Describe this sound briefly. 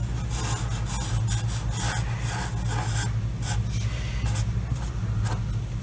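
Black Sharpie marker drawing on paper: faint, irregular short scratchy strokes of the felt tip across the sheet, over a steady low hum.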